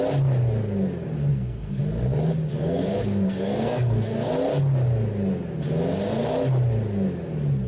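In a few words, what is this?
car exhaust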